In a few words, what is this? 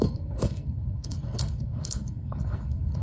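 knocks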